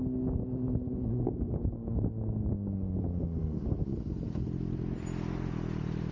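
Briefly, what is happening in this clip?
Sport motorcycle engine under way.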